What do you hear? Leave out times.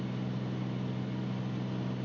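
Aircraft engine droning steadily, heard from inside the cabin: a constant low hum with a hiss over it that does not change.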